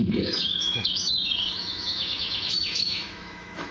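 Birds chirping in a run of wavering, high twittering calls on a nature documentary's soundtrack, played back through room speakers; the sound cuts out shortly before the end.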